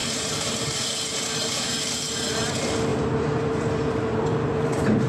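Steady machinery hum with a constant tone, and a hiss that drops away about three seconds in.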